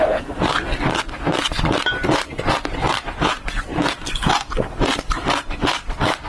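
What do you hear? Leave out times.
Passion fruit seeds being chewed with the mouth close to a lapel microphone.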